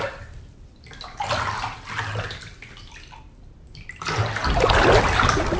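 Shallow water splashing and sloshing quietly as a child wades and sweeps a hand net through it. It comes in three bursts, the longest from about four seconds in.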